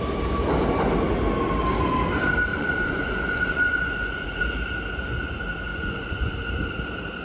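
R179 New York City subway train pulling into a station, its wheels rumbling on the track as it slows along the platform. A high whine sounds over it, dipping slightly in pitch and then stepping up to a steady, higher tone about two seconds in.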